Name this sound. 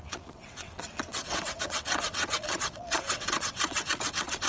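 hand saw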